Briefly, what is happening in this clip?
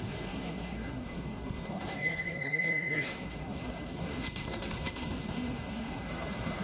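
Flatbread bakery machinery, the revolving oven hearth and dough sheeter, running with a steady rumble.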